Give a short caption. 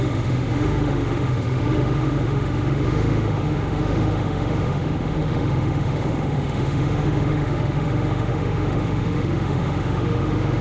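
Trailmaster Hurricane 200X mini bike's single-cylinder four-stroke engine running at a steady, even speed.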